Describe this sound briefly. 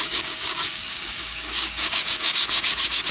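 Hand sanding on the boat's wooden rail.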